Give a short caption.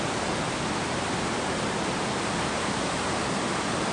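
Ocean surf.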